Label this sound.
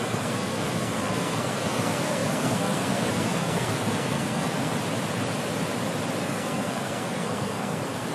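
ocean waves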